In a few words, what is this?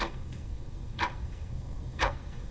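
clock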